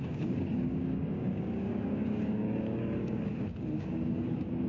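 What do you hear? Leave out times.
BMW E46 coupe's engine running under way, with tyre and road noise, heard from inside the cabin.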